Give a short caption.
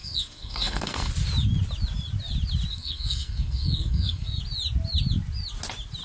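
Two hens fighting, wings flapping in short bursts.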